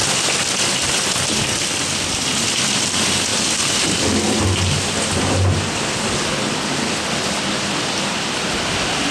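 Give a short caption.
Heavy rain pouring down in a steady, loud hiss full of drop patter.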